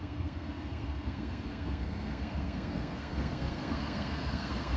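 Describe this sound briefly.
ČD class 362 electric locomotive running light past at close range.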